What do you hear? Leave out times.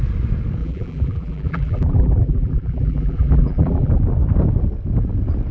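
Wind buffeting the microphone of a handlebar-mounted camera on a moving e-bike, a steady low rumble throughout.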